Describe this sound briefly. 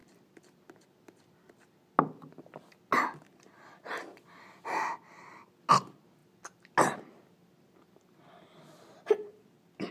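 A boy coughing and huffing in short, sudden bursts, about six in a row, his mouth burning from a hot chili.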